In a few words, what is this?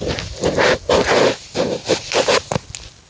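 footsteps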